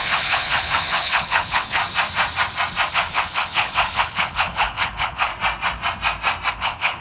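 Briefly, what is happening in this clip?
Märklin H0 BR 94 (Prussian T 16.1) model locomotive's sound decoder playing steam-engine running sound as the model runs: even, rhythmic chuffing with hiss.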